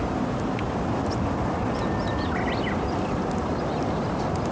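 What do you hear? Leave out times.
Wind buffeting the microphone: a steady, rumbling low noise.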